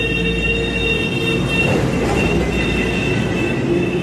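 John Deere 3036 EN mini tractor's diesel engine running steadily, with a thin high-pitched whine over it for most of the stretch.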